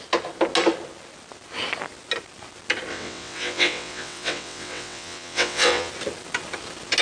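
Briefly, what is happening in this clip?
Irregular clicks, taps and knocks of metal truss poles and their clamps being fitted to the wooden mirror box while a truss Dobsonian telescope is put together, with brief rustling in between.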